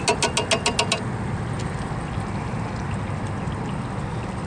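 A quick run of about eight metallic taps, roughly six a second, on the rim of an enamel stock pot, ending about a second in. After it, a steady, even noise continues that fits the propane fish-fryer burner running under the pot.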